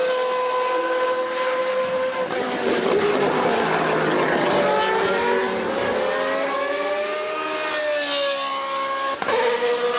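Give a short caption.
Formula racing car's naturally aspirated V8 at high revs, the pitch rising and falling through gear changes as it brakes for and accelerates out of corners.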